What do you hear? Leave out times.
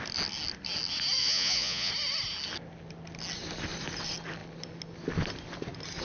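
Fishing reel being cranked, its gears whirring and clicking as line is wound in.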